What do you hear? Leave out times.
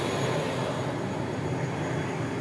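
Turboprop airliner engine running: a steady rush with a constant high turbine whine on top.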